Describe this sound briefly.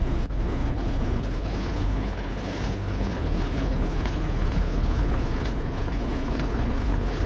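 Steady rumble and rush of a vehicle driving along an unsealed dirt road: tyre and road noise with wind on the microphone.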